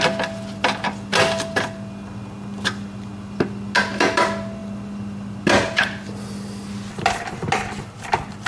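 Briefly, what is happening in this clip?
Hand tools clicking and knocking against the mower engine's shroud and fittings during reassembly.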